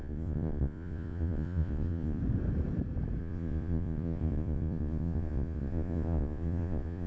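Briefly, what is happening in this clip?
Heavy wind noise buffeting the microphone of a camera moving along a road, over the steady rumble of a vehicle underneath.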